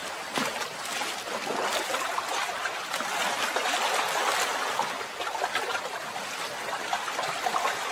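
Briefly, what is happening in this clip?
Gentle running water: a steady trickling wash dotted with many small splashes and drops.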